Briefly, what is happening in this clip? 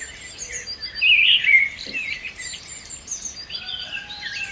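Birdsong.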